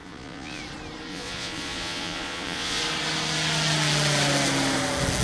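Electric-powered 35% Extra 330SC RC aerobatic plane flying over, heard as the drone of its 27-inch propeller driven by an electric outrunner motor. The drone swells from faint to its loudest about four and a half seconds in, its pitch sliding down a little as the plane passes, then eases off. A soft low thump comes near the end.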